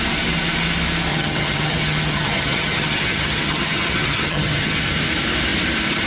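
CNC lathe with a bar feeder running while turning brass fittings: a steady machine noise with a hum for about two seconds near the start, and a single sharp clank about two-thirds of the way through.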